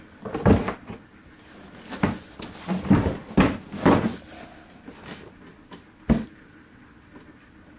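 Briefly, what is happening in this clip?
Cardboard box and packaging being handled and opened: an irregular run of knocks, scrapes and rustles.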